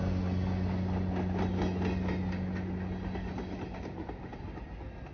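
Freight train of hopper cars rolling past, steel wheels clacking over the rail joints with a steady low hum underneath, the sound fading as the last cars move away.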